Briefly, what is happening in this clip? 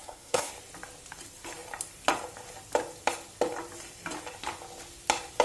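Wooden spatula stirring cashew pieces frying in ghee in a nonstick pan: irregular scrapes and taps of the spatula on the pan over a faint sizzle.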